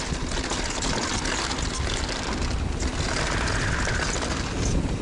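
Wind rumbling on the camera microphone while a mountain bike descends at speed, with the tyres rolling over the dirt trail and the bike rattling in quick, uneven clicks.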